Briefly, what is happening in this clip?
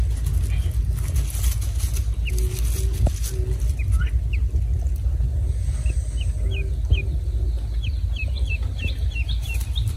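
Pekin ducklings peeping: many short, high chirps in clusters, over a steady low rumble.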